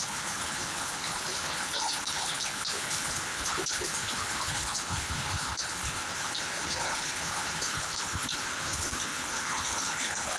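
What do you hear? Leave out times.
Heavy rain pouring onto a flooded terrace and plant leaves.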